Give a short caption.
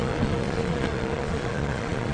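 Passenger train coaches rolling slowly past along a platform: a steady rumble of wheels and running gear, with a steady hum running through it.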